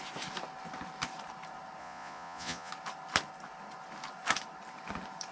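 Scattered light clicks and taps of fishing tackle being handled, over a faint steady hum.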